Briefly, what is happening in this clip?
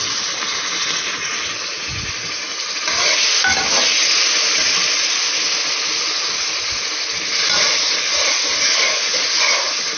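Hot sugar syrup poured onto semolina roasted in oil in a metal pan.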